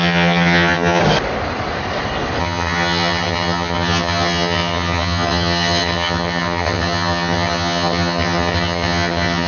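A train of passenger coaches running along the track with a steady low rumble, cut off abruptly about a second in. Then a quieter steady railway-station background with a few faint clicks follows, and a louder rumble with a low tone comes back shortly before the end.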